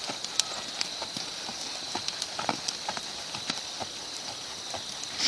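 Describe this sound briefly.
Hoofbeats of a ridden horse moving at an easy gait on sand arena footing: a faint, irregular run of soft knocks over a steady high-pitched hum.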